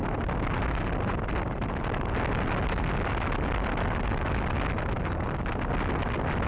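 Steady wind buffeting the microphone of a rider on a moving Yamaha NMAX scooter, a loud even rush that drowns out the engine.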